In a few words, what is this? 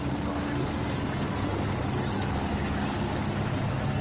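boat engine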